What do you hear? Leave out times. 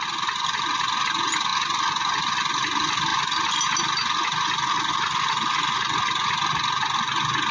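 Massey Ferguson 240 tractor's diesel engine idling steadily.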